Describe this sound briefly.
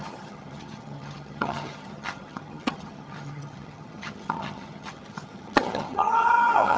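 Tennis rally.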